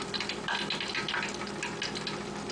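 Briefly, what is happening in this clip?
Wooden spoon stirring cornstarch into a simmering sauce in a stainless-steel skillet, with frequent small knocks and scrapes against the pan and the sauce sizzling.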